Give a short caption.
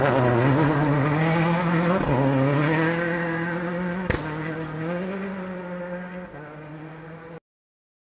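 A turbocharged World Rally Car engine approaches on a gravel stage, getting steadily louder.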